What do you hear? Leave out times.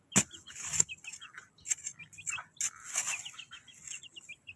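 Young chickens peeping in runs of short, high chirps while they scratch and peck in loose dirt and gravel, with scattered clicks and scuffs.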